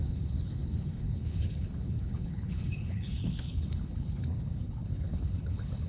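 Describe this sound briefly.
Fishing kayak on a lake.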